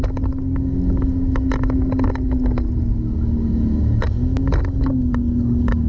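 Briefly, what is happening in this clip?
Sea-Doo personal watercraft running at speed, a steady engine note under water spray slapping against the hull and camera.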